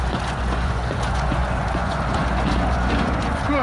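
Footsteps on asphalt as a person walks with a litter of German shepherd puppies trotting behind: light, irregular clicks and scuffs over a low steady rumble.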